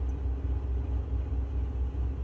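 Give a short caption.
Boat engine running steadily underway: a constant low drone with a fast, even pulse and a steady hum above it.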